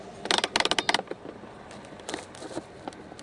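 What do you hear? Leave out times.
Car engine and road noise heard from inside a moving car.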